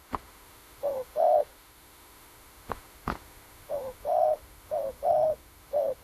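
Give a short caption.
Spotted doves cooing: phrases of two to four low, soft notes repeated over and over with short pauses.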